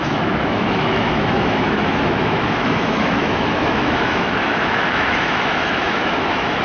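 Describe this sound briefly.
Airbus A380's four jet engines running at taxi thrust as the airliner taxis past: a steady, loud jet roar.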